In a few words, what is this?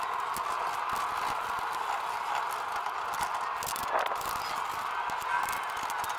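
scraper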